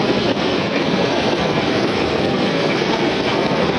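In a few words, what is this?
freight train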